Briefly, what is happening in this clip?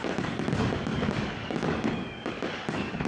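Fireworks going off: a rapid, irregular string of bangs and crackles over a steady hiss.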